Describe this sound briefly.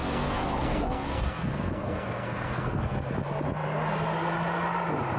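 Porsche Cayenne engine under hard full-throttle acceleration on a top-speed run, its note climbing in pitch through each gear with short breaks at the upshifts.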